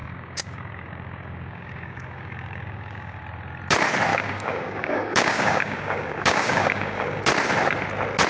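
Five shots from a locally made copy of a Russian TT (Tokarev) pistol in 30 bore (7.62×25 mm), fired about a second apart, starting about three and a half seconds in. Two light clicks come before the first shot.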